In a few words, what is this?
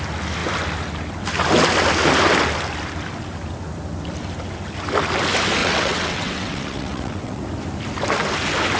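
water waves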